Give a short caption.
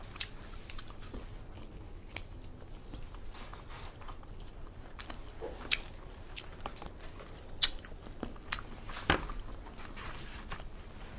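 A person chewing edamame close to a clip-on microphone, with many small mouth clicks and crunches throughout.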